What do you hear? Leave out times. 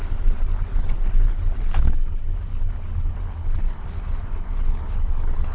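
Car driving over the ferry's steel linkspan ramp and onto the road: a steady low rumble of engine and tyres.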